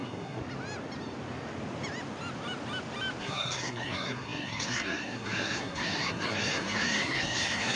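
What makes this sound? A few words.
gull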